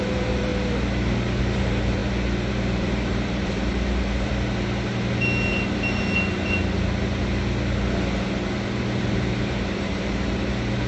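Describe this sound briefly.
STILL electric reach truck working in an aisle, with a steady electric motor hum throughout.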